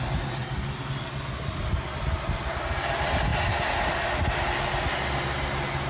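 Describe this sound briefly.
Steady rumble and hum of a vehicle on the move, engine and road noise heard from inside the vehicle, swelling in loudness a few times.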